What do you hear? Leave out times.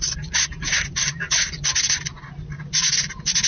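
Felt tip of a dual-tip marker rubbing and scratching across paper in repeated colouring strokes: bursts of soft, scratchy hiss with brief pauses between them.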